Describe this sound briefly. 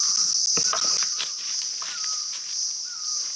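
Steady, high, pulsing drone of an insect chorus in the forest.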